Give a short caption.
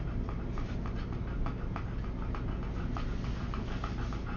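A dog panting steadily in quick, even breaths.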